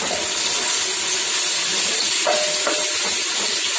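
Crushed garlic sizzling in hot ghee in a stainless steel karahi, stirred with a wooden spoon, a steady frying hiss. About two and a half seconds in, two light knocks with a short ring as the spoon hits the pan.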